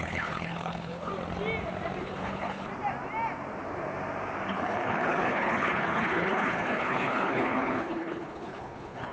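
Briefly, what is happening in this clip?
Street traffic.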